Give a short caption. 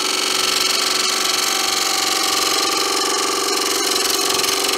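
Hand-held turning tool cutting a spinning wood blank on a lathe.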